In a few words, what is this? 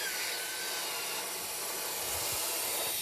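brake bleeder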